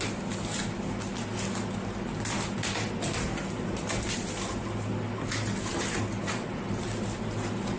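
A cardboard box being unpacked: plastic wrap crinkling and cardboard rustling and scraping, with a cluster of louder crackles around three seconds in. A steady low hum runs underneath.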